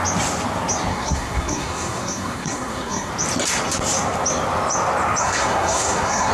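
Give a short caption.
Small birds chirping in short, high, quickly repeated notes.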